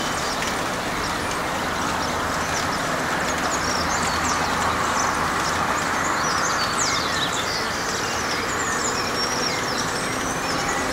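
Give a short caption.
Many small birds chirping in short, quick calls over a steady outdoor hiss.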